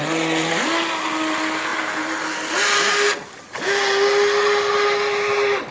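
Radio-controlled electric speedboat on a 6S lithium battery running at speed: its motor whine climbs in pitch at the start, holds steady, cuts out briefly about three and a half seconds in, then comes back and holds until it stops near the end, over the hiss of the hull and spray on the water.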